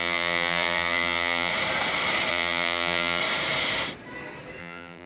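Aerosol chain spray hissing steadily onto a motorcycle drive chain, cutting off suddenly about four seconds in.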